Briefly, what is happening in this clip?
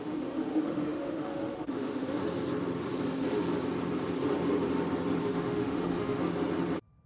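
Water rushing out of an opened outdoor hose spigot to relieve pressure in the supply line, a loud steady hiss and splash.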